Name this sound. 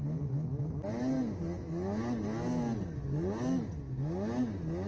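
snowmobile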